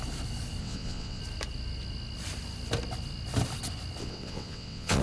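Crickets trilling steadily at night, with a few faint knocks and rustles of someone moving. Near the end the trilling cuts off at a sudden loud thump.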